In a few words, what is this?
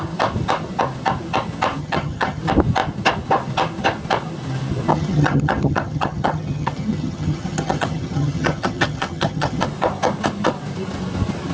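hammer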